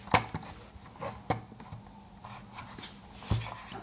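Plastic Logitech M705 Marathon wireless mouse being handled and turned over in the hands: a handful of separate knocks and taps, the sharpest near the start, and a dull thump near the end.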